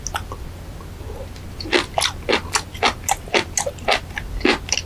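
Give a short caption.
Close-mic chewing of raw spoon worm slices: a rapid, irregular run of crisp, clicky crunches and wet mouth sounds.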